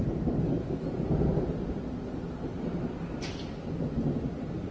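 Distant thunder rumbling, strongest in the first second or so, then slowly fading and dying away near the end.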